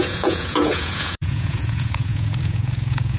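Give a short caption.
Metal spatula scraping and tapping against a wok as fried rice is stirred.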